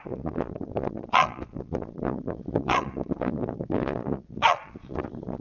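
A dog barking up at its owner, four sharp barks about a second and a half apart, asking for another snowball to be thrown.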